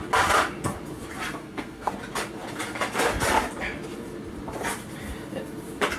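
Handling of action-figure packaging: a clear plastic tray crinkles in a short loud burst about half a second in, followed by quieter rustles and crinkles of plastic and cardboard, another cluster around three seconds in.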